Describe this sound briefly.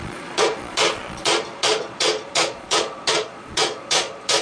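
A small hand hammer tapping a tool held against an air-conditioner A-frame coil, metal on metal with a short ringing note after each blow.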